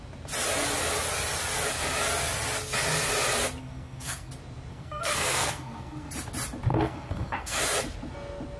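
Aerosol hairspray being sprayed: one long spray of about three seconds, then several short bursts. A sharp click about six and a half seconds in.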